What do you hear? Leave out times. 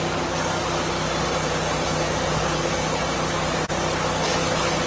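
Portable band sawmill running steadily, its engine-driven saw head sawing a board off a squared log. A few brief higher squeals come through, and the sound drops out for an instant a few times.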